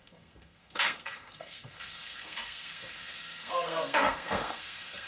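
A sharp clack about a second in, then water running steadily from a kitchen tap, a hiss that starts abruptly at about two seconds, with a few utensil clinks over it.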